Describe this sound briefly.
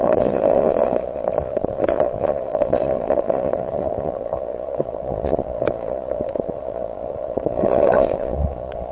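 River water heard from a camera held underwater: a muffled rush with a steady hum. A few sharp knocks stand out.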